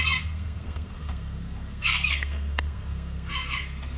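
Three short bursts of high-pitched animal calls, chirp-like, about a second and a half apart, over a steady low hum.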